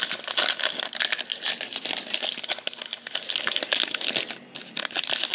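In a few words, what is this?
card pack wrapper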